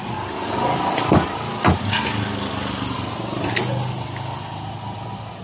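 Toyota Vios front door being opened: two sharp clicks about half a second apart from the handle and latch. A steady low hum of street traffic runs underneath.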